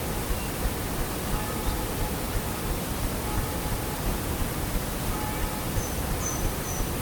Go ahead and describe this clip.
Soundscapes > Nature
20250910 11h59 Gergueil North water spot (Q4)
Subject : Ambience recording from a water source in a northern field at Gergueil. Date YMD : 2025 September 10 starting 11h59 Location : Gergueil 21410 Bourgogne-Franche-Comte Côte-d'Or France Hardware : Zoom H2n XY mode. Weather : Processing : Trimmed and normalised in Audacity. Notes : 18min25 water drop sound, similar at 21h50 at 27min too 37min20. 27min11 wood/movement sound.